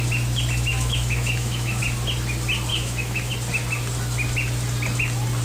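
Ducklings peeping in quick short chirps, several a second, over a steady low hum.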